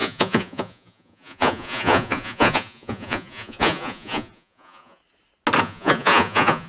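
Door trim panel of a 1985 Chevy C-10 being pried and lifted off the door: three bouts of clicks and knocks as the panel's retaining clips pop loose and the panel knocks against the door.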